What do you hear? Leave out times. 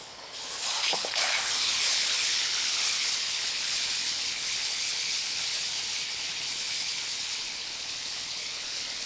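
Aerosol spray can crushed under a car tyre, its gas hissing out loudly and steadily.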